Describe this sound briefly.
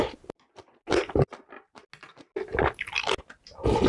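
Slurping spicy noodle soup, broth and noodles, from a ladle-spoon, with chewing in between.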